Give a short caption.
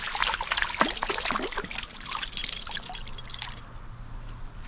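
Water splashing and spattering close to the microphone.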